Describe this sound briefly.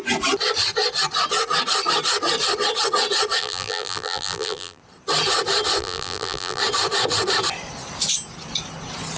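Small folding hand saw cutting through a wooden branch in quick, even back-and-forth strokes, with two short pauses.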